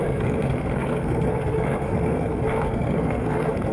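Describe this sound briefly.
Skateboard wheels rolling fast over rough asphalt: a loud, steady road roar with a hum running through it, picked up by a camera mounted right under the board beside the truck.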